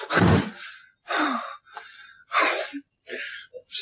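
A person gasping and breathing hard in a string of ragged, strained breaths after a physical struggle, with one loud thump about half a second in.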